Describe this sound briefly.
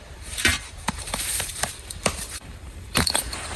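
Sharp wooden knocks and cracks as firewood and kindling are worked by hand with a knife and hatchet.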